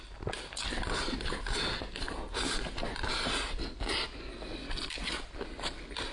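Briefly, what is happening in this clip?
Close-miked eating of purple rice: mouthfuls sucked and pushed in off a steel tray with chopsticks, giving wet sucking and smacking with many small sharp clicks of chewing and chopsticks.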